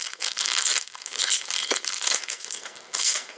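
Foil trading-card pack wrapper being torn open and crinkled in the hands, a dense run of irregular crackles that thins out near the end.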